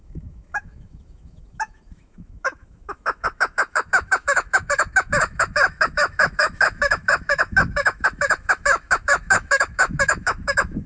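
Female chukar partridge calling: a few single clucks, then a fast, even run of repeated chuck notes for about seven seconds, which stops shortly before the end.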